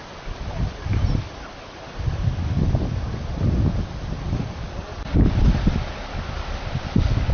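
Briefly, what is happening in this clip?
Wind buffeting the camera microphone in irregular gusts of low rumble.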